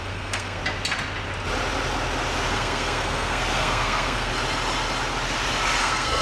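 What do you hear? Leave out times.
GMC Sierra Denali pickup truck engine running as it pulls a boat on its trailer out of a shed, with a few clicks and clanks from the hitch and trailer.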